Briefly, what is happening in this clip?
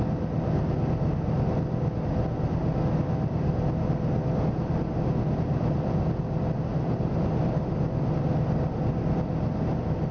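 Diesel engine of a 1999 Hino Blue Ribbon (KC-HT2MMCA) city bus idling steadily while the bus stands still, heard from inside the passenger cabin as a constant low hum.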